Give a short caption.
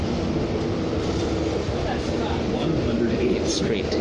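Cabin noise inside a moving 2007 New Flyer D40LFR diesel bus.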